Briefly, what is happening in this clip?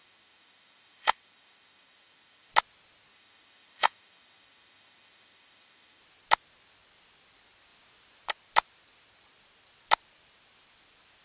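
Computer mouse clicks, single and in quick double-click pairs, about fourteen in all, each one short and sharp.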